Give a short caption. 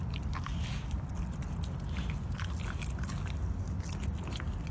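Dog chewing and biting on a raw pork rib, with irregular wet crunches and clicks of teeth on meat and bone, over a steady low hum.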